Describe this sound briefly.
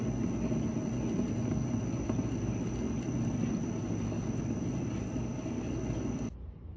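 Metal lathe running with a single-point threading tool cutting a coarse thread into a steel bar, a steady machine noise with a thin high whine.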